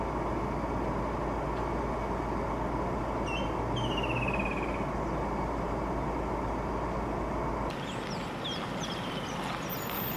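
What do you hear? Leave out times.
Many short, high chirping calls scattered over a steady outdoor hiss.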